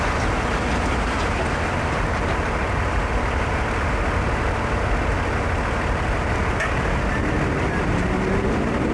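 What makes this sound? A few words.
pickup truck engine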